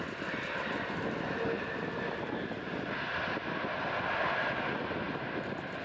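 Boeing 787-10 airliner's twin jet engines running during its landing touchdown and rollout, a steady dense jet noise that swells somewhat in the middle.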